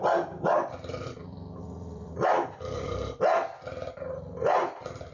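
Bulldog barking in alarm at a piece of wrapping paper it is afraid of: six short, sharp barks spaced irregularly, with a low growl between them.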